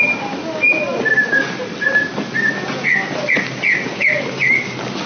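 A run of clear whistled notes: two high notes, three slightly lower level notes, then five quicker downslurred notes about two and a half a second, stopping about four and a half seconds in.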